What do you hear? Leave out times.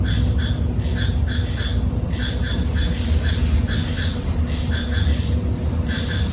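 A small animal chirping.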